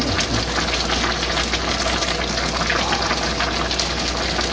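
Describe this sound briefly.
Broth simmering in a wok under blocks of dry rice-stick noodles (bihon), a steady soft bubbling and crackling hiss as the noodles soak and soften.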